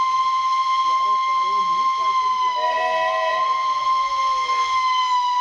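Steam locomotive whistle blowing one long, steady, high blast that cuts off near the end. A second, lower whistle tone sounds briefly partway through.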